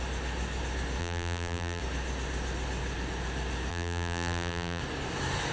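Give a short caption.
1954 Buick V8 idling steadily, freshly started after sitting for days and fed from a coffee can of gas at the carburetor in place of its fuel tank.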